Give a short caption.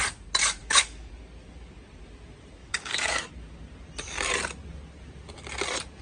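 Steel brick trowel working mortar and concrete blocks as they are laid: scrapes of the blade through mortar and sharp clinks and taps of steel on block, coming irregularly.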